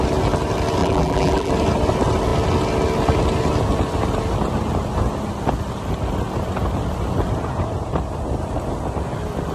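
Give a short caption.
Suzuki Bandit inline-four motorcycle engine under way.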